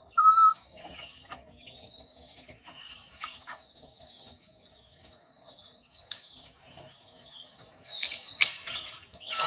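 Birds chirping and calling, over a steady high drone of insects. A high call repeats about every four seconds, and a short clear whistled note sounds about half a second in.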